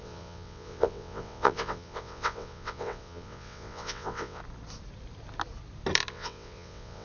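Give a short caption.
Irregular light clicks and knocks.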